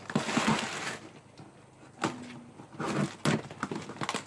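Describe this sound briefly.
A plastic shipping bag being torn open and crumpled by hand, in irregular bursts of crinkling and ripping.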